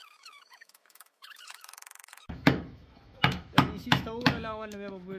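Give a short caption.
A steel wood-carving chisel paring soft wood by hand with a light, high scraping.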